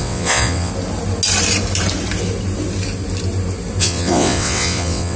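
Long metal ladle stirring rice through watery masala in a metal pressure cooker, with a few sharp clinks of the ladle against the pot.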